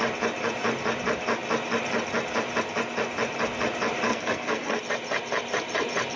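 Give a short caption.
Milling machine's disc cutter cutting into a metal workpiece.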